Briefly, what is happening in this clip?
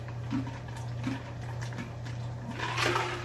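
A person drinking in gulps from a large clear plastic mug.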